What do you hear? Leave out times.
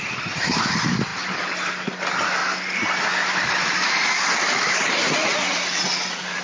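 Electric 1:10-scale 4WD off-road RC buggies racing on a dirt track.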